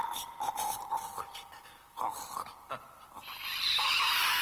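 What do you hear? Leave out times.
High-pitched, squeaky character voice making wordless cries.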